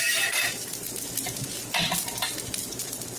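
Metal spatula scraping and clinking on a Presto electric griddle, a longer stroke at the start and a shorter one about one and a half seconds in, over the faint sizzle of potato pancakes frying.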